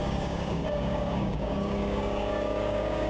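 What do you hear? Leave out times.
Holden VT Commodore's V6 engine under race load, heard from inside the cabin, its revs rising and falling through gear changes.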